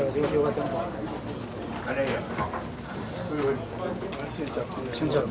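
Indistinct chatter of several people talking at once, none clearly, with scattered light clicks and knocks from people moving about.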